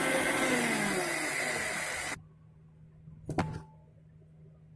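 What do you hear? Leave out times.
Electric mixer grinder blending jamun (black plum) pulp with sugar. A few knocks and clicks of the jar being handled come first.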